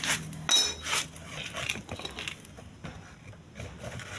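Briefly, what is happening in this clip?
Metal hand tools and small engine parts clinking, tapping and scraping as parts are worked loose from a motorcycle engine's open right side.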